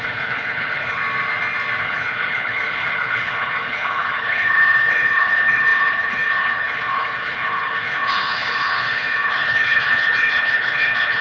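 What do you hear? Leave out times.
Sound-equipped HO-scale model diesel locomotives running slowly through small onboard speakers, with the decoder's locomotive bell ringing in a steady repeated ding through most of it.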